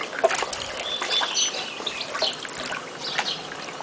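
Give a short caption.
Pool water splashing, sloshing and trickling as a swimmer paddles and wades through it, with short high chirps throughout.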